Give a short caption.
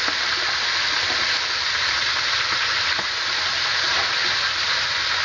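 A few light clinks of a spoon against an aluminium pot.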